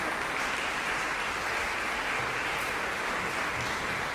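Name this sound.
applause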